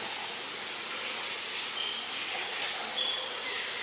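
Outdoor woodland ambience: a steady hiss with high chirps repeating every half second or so, and two short whistled bird notes about two and three seconds in.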